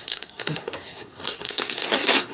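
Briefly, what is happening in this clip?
Hands tearing and crumpling a heavily taped cardboard box open, an irregular run of crackles and rips of tape and cardboard.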